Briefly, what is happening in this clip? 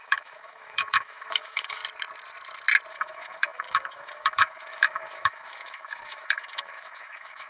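Irregular sharp clicks and clinks of spray-painting tools handled on a work table: a round metal lid, cardboard and spray cans picked up and set down.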